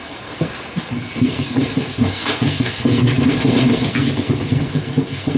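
Handheld whiteboard eraser rubbing across a whiteboard in quick, irregular strokes, wiping off a marker drawing. The rubbing starts about half a second in.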